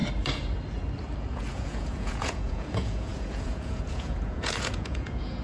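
A few sharp clicks and light taps over quiet room background: a pet monkey picking up and eating pieces of fruit.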